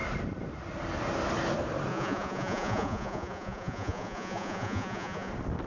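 Amtrak passenger train of stainless-steel Amfleet coaches running through a station at speed: a loud, steady rush of air and wheels on rail, strongest in the first few seconds, with wind buffeting the microphone.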